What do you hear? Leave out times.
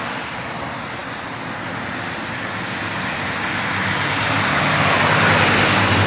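Passing road traffic.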